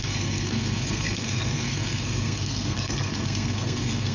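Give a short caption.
Floured chicken drumsticks (karaage) shallow-frying in oil in a frying pan, a steady sizzle.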